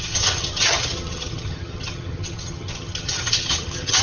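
Shiny foil wrapper of a Topps Chrome baseball card pack crinkling and tearing as it is ripped open by hand, with the loudest rip about a second in and another near the end. A steady low hum runs underneath.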